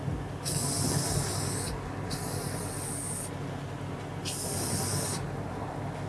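Aerosol can of Aluma-Hyde II epoxy paint spraying in three separate hissing bursts of about a second each, over a steady low hum.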